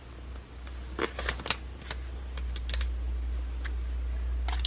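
Paper banknotes and binder envelope pages being handled: a scattering of short, crisp rustles and flicks. A steady low hum runs underneath.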